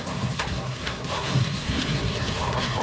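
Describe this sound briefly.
A man's voice over a loud, steady rough noise dotted with many small clicks.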